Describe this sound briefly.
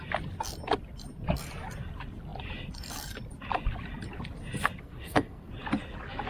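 Water lapping against a small wooden canoe's hull, with irregular sharp clicks and knocks scattered throughout.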